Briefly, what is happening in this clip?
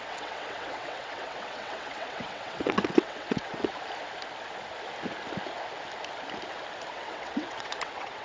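Shallow river riffle flowing steadily.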